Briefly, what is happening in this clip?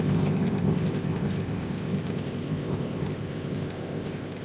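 Car engine and road noise heard from inside the cabin while driving, with a steady hum.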